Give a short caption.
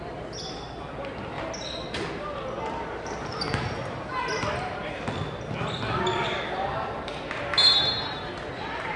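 Basketball game in a gymnasium: the ball bouncing on the hardwood court and many short, high sneaker squeaks, over indistinct voices of players and spectators echoing in the hall.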